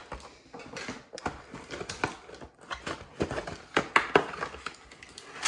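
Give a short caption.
Toy packaging being opened by hand: irregular crinkling, crackling and clicking of cardboard and plastic, with small knocks as the pieces are handled.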